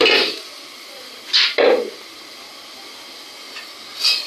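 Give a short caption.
A steel ladle clanking and scraping against an aluminium cooking pot as dal is stirred into fried masala.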